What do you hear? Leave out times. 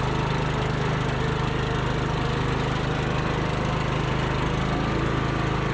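Troy-Bilt Pony lawn tractor engine running at a steady speed while the tractor drives across grass on a newly fitted drive belt.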